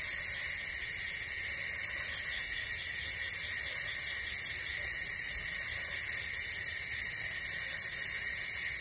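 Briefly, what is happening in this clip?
Wind gusting on the microphone.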